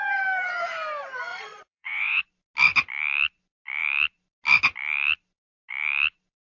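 A red fox's long, falling wail, which breaks off about one and a half seconds in. Then a frog croaks six times, about once a second, each call short, with two of them opening with a sharp click.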